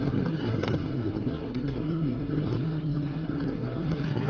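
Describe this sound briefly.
Chainsaw engine revving up and down as it cuts a branch, dropping back to a steady idle in between.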